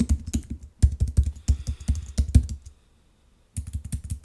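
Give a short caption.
Computer keyboard typing.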